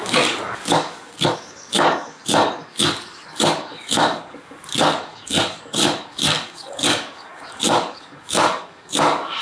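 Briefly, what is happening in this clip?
Large kitchen knife chopping fresh parsley on a wooden cutting board.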